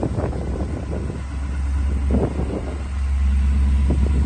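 Late-1960s Chevrolet pickup's engine running with a steady low rumble, somewhat louder from about three seconds in, with wind buffeting the microphone.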